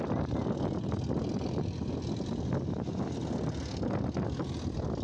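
Small single-engine propeller plane's piston engine and propeller running steadily as it taxis.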